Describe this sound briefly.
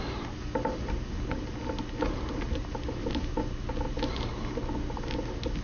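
Scattered light clicks and taps of plastic as hands work a toy weapon into an action figure's tight-gripping hand.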